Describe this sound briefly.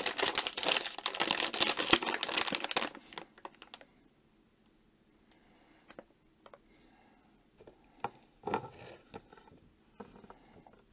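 Plastic gummy-candy bag crinkling as it is handled and pulled open.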